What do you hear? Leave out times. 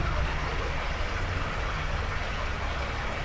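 Recording of spring water flowing steadily through an underground stormwater drain, a continuous rushing wash over a low rumble.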